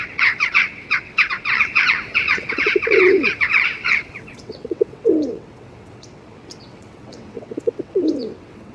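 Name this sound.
pigeon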